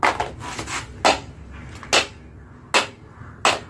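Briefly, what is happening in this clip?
Repeated sharp knocks and cracks of a hand tool striking an LG smartphone on a concrete floor, irregular blows with some coming in quick clusters.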